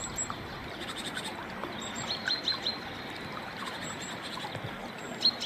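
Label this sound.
bird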